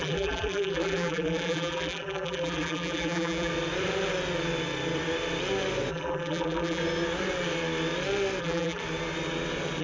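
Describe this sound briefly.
Multirotor drone's electric motors and propellers whirring, their pitch wavering up and down as the craft manoeuvres.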